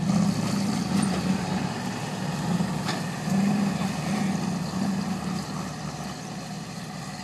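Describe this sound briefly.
A GMC pickup and an early Ford Bronco running hard under load as the Bronco tows the pickup, in two-wheel drive, across dry dirt and grass, its rear tires spinning.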